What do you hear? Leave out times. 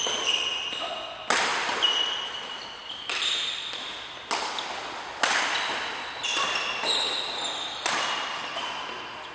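Badminton rackets striking a shuttlecock in a fast doubles rally.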